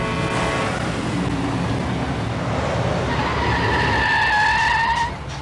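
A large vehicle rushing up and skidding to a stop, with a squeal held for about two seconds at the loudest point, then its engine running low and steady.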